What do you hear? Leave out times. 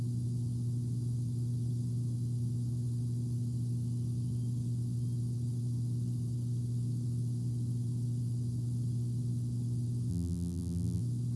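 Steady low hum, unchanging throughout, with a faint hiss above it and a few faint ticks.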